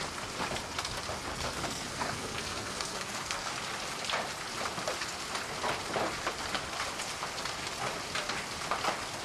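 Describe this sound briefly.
Heavy rain mixed with hail: a steady hiss of rain with many sharp clicks and taps of hailstones striking the ground and nearby surfaces.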